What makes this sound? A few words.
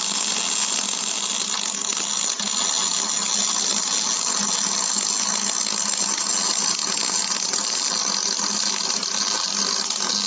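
lathe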